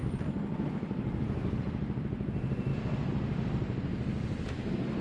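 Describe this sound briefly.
Go-kart engine running steadily, heard from on board the kart, with a steady low drone and no big swings in revs.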